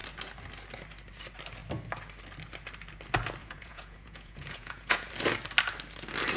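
Plastic film being peeled off a plastic food tray, crinkling and crackling irregularly, with a few sharper crackles in the second half.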